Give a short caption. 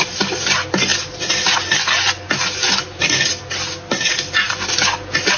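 Wooden spoon stirring dry ground spices in a ceramic bowl: irregular scraping and light knocking of the spoon against the bowl.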